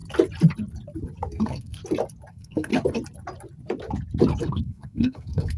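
Water lapping and slapping against the side of a small boat's hull in irregular splashes.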